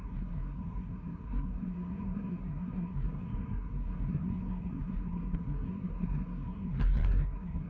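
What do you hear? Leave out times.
Wind rush and road rumble picked up by a camera mounted on a road bicycle's handlebars while riding along a paved road: a steady low rumble under a faint steady high tone.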